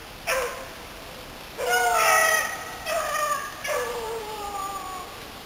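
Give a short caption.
Beagles baying faintly on a rabbit's trail: drawn-out falling howls.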